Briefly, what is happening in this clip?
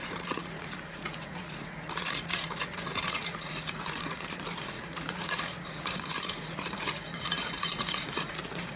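Wire whisk beating chocolate cake batter in a stainless steel bowl: quick, uneven scraping and ticking of the wires against the metal side through the wet batter.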